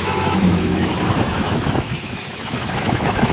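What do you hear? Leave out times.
Road and wind noise of a car driving on wet roads in the rain, heard from inside the car.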